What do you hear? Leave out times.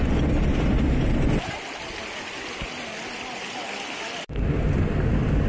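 Outdoor wind noise rumbling on the microphone, loud and low.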